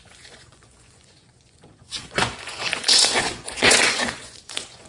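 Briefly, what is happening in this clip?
Thick glossy slime mixed with clay being squeezed, stretched and folded by hand: wet squishing with crackles and pops of trapped air.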